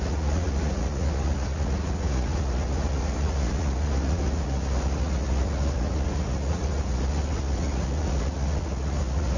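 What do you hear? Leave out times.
Steady drone of a tour riverboat's engine under way, with water rushing along the hull and wind on the microphone.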